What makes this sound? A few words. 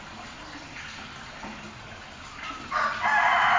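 animal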